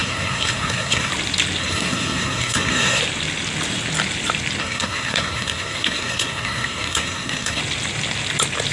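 A person chewing pieces of young, sour kedongdong (ambarella) fruit in rujak close to the microphone: irregular wet crunches and mouth clicks. A short vocal sound near the end is the loudest sound.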